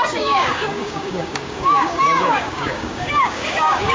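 Indistinct shouts and calls from several players across an open field, in high, strained voices, with no clear words.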